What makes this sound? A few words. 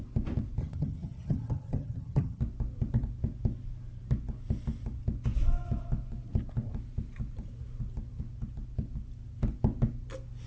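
knocking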